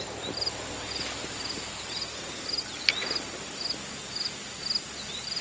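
A cricket chirping steadily, short three-pulse chirps about twice a second, over a quiet steady background, with a single sharp click about three seconds in.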